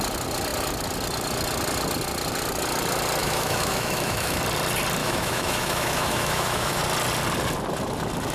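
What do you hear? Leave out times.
Vintage Troy-Bilt Horse rear-tine tiller's small single-cylinder engine running steadily under load while its tines churn hard, dry soil. The sound starts abruptly.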